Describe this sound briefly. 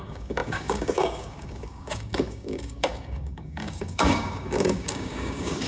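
Handling noise from a cordless wet/dry vacuum being unpacked: its plastic hose being pulled out of the storage compartment.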